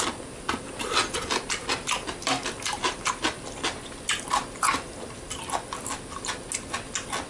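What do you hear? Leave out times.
A person eating instant ramen noodles: bursts of slurping.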